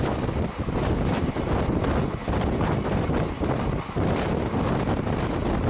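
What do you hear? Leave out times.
Loud wind rush buffeting the microphone held out of the side of a fast-moving express train, with the train's running noise on the rails beneath it.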